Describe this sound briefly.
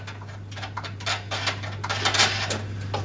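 Plastic nut being turned by hand onto a bolt through a lawn mower's handle bracket: a run of small, irregular clicks and scrapes.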